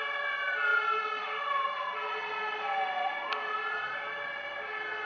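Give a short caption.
Several emergency-vehicle sirens on passing fire engines sound at once.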